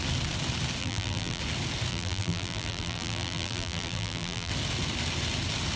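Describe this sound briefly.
Heavy rain on a moving car and tyre noise on the wet road, heard from inside the cabin over a steady low engine and road rumble.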